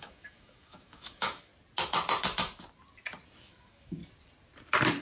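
Metal teaspoon tapped against a plastic funnel to knock dish soap off it: light sharp clicks, a quick run of six or seven about one and a half seconds in, with a few single knocks around it and a louder one near the end.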